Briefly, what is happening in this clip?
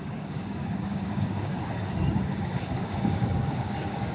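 CC206 diesel-electric locomotive hauling a freight train of loaded flat wagons over a steel girder bridge, its engine running and wheels rumbling on the rails.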